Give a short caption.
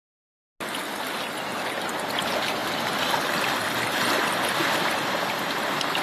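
Steady rushing water.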